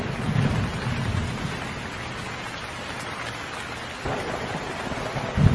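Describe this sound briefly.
Thunderstorm: rolling thunder.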